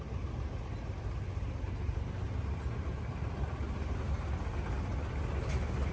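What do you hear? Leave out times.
Boat engine running steadily, a low-pitched drone.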